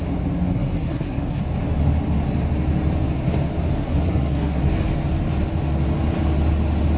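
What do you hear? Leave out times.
Scania L94UB single-deck bus heard from inside the saloon: its rear-mounted diesel engine is working hard under heavy throttle over steady road noise.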